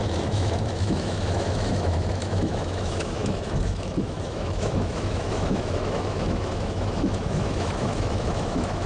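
Heavy rain drumming on a car's roof and windows, over a low steady hum.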